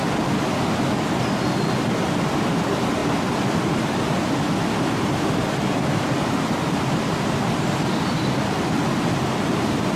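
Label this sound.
stream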